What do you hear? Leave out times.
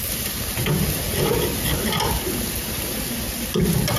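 Metal tongs clicking against the grill grate and chicken drumsticks as the pieces are turned: a few faint, scattered ticks.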